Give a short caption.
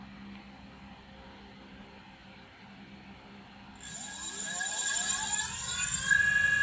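Brushless electric scooter hub motor spinning up under throttle.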